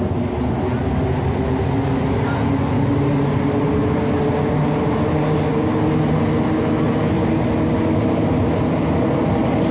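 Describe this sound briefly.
Montreal metro train running on rubber tyres, heard from inside the car.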